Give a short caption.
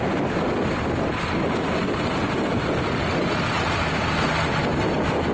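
Rail train's flatcars and rail-handling cars rolling past, a steady rumble of steel wheels on the track with a low drone underneath.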